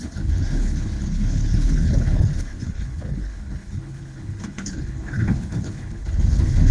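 Quad bike (ATV) engine running under load as it crawls over rough ground, swelling louder twice: about half a second in and near the end. A few short knocks come as it jolts along.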